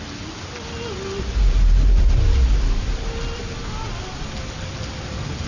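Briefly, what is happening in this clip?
Steady rain with three low thunder rumbles that swell and fade.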